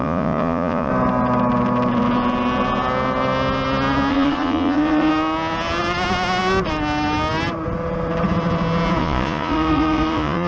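Suter MMX 500's V4 two-stroke racing engine heard from on board at speed, its note repeatedly sagging and climbing as the rider works the throttle and gears through corners, with an abrupt change in pitch about six and a half seconds in.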